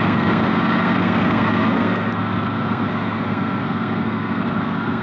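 Truck engine of an aircraft de-icing vehicle running steadily, a low even drone that eases slightly after about two seconds.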